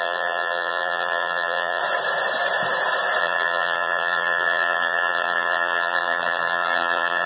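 Compressed-air Tesla turbine with lexan discs spinning at high speed: a steady hiss of rushing air with a whine from the rotor.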